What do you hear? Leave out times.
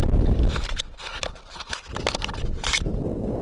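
Wind rushing over a body-worn action camera's microphone as a rope jumper swings on the rope.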